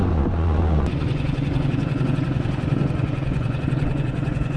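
Small outboard motor on an aluminium jon boat running steadily under way. About a second in, the sound changes abruptly to a higher engine note with a fast, even pulsing.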